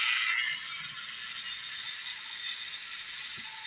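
A steady high hiss that starts abruptly, a little louder for the first half second, with one faint low tap about three and a half seconds in. No distinct camera shutter or winding clicks stand out.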